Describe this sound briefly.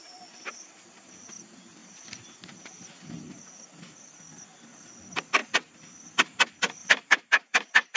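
Low rustling and knocking of bamboo poles being handled.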